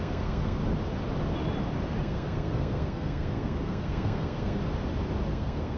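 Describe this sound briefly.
Waterfall rushing close by: a steady, dense noise of heavy falling water, unchanging throughout.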